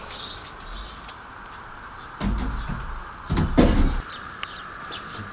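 A few faint bird chirps, then two clattering knocks about two and three seconds in as a steel rebar cage is hoisted up a ladder and bumps against the wooden roof beams.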